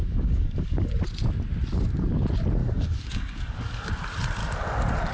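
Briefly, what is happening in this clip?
Strong wind buffeting a GoPro microphone during a bike ride, a heavy low rumble that swells and drops with the gusts.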